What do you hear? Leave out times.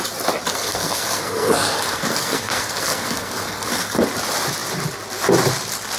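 Plastic wrapping crinkling and a cardboard box rustling as a bagged inflatable snowman is worked loose and lifted out of its box.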